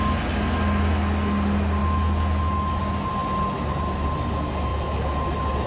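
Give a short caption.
Alishan Forest Railway DL-50 diesel locomotive hauling passenger coaches over a level crossing.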